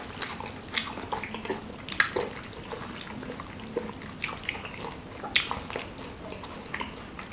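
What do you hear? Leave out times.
Close-miked wet chewing and slurping of saucy, chili-coated seblak crackers, full of sticky mouth smacks and clicks, with a wooden spoon scooping in a stone mortar.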